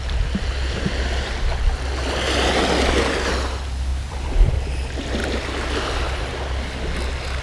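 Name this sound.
waves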